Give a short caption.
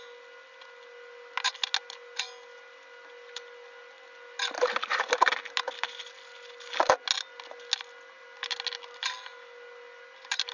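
Irregular small clicks, taps and clatter of wires, connectors and hand tools being handled on a wooden workbench, with a busier burst of clatter a little past the two-thirds mark, over a faint steady tone.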